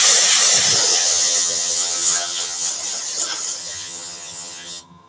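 Dual-action airbrush spraying paint through a stencil: a steady hiss of air and paint that slowly fades, then cuts off sharply about five seconds in as the trigger is released.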